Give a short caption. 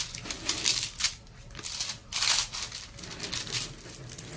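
Clear plastic film on a diamond-painting canvas crinkling and rustling as hands and a flat black tool are rubbed and pressed across it, in irregular swishes.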